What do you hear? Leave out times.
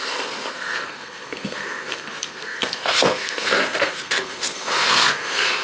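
Cardboard scraping and rubbing against cardboard as a boxed coffee maker is worked up and out of a corrugated shipping carton.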